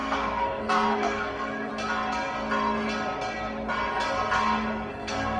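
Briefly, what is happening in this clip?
Church bells ringing a continuous festive peal, strikes following each other quickly and overlapping in a sustained ring.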